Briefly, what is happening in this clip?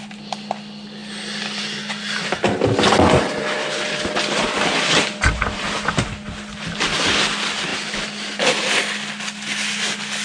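Drill-driven cylinder hone spinning in the oiled bore of an excavator track adjuster cylinder, taking the rust off the seal seat.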